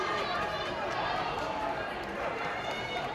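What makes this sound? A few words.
crowd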